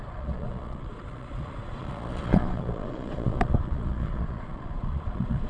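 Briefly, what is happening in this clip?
Rushing whitewater of a river in flood, heard from a kayak running the rapid, with a low buffeting rumble on the microphone. Now and then a sharp splash or knock from paddle strokes and waves hitting the boat.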